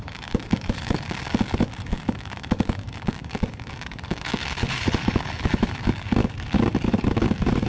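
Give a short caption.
Kerala temple fireworks (vedikettu) going off in a dense, unbroken barrage.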